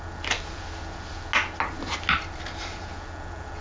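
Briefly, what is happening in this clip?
Scattered clicks, taps and knocks of a plastic featherboard and its wooden block being handled, set down and bolted onto a router table.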